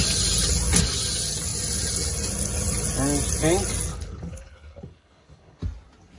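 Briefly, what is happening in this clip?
Camper bathroom sink faucet running in three spells, with the RV water pump humming underneath as it pushes RV antifreeze through the water lines to winterize them.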